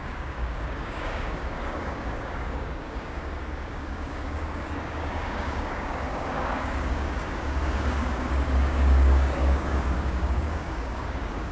cologne, aachenerstrasse, small dog
kleiner dackel mit klingelndem halsband, läuft und pinkelt auf den bürgersteig, läuft weiter
soundmap nrw: social ambiences/ listen to the people - in & outdoor nearfield recordings